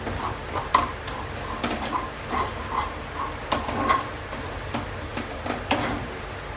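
A spatula stirring and pressing a cooked apple mixture in a nonstick pan, making irregular light taps and scrapes against the pan.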